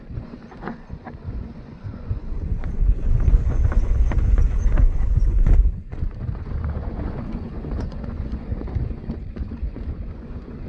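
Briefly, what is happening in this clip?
Mountain bike riding fast down dirt singletrack.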